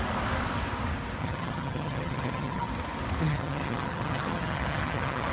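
Steady outdoor rumble of traffic, with a faint steady hum.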